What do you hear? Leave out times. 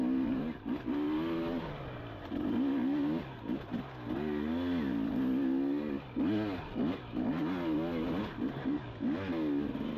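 Enduro dirt bike engine under race load, its pitch constantly rising and falling as the throttle is opened and shut, with frequent brief dips where the throttle is chopped.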